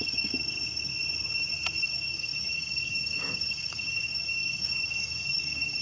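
Insects chirring in a steady, continuous high-pitched drone, with a few faint, soft short sounds close by.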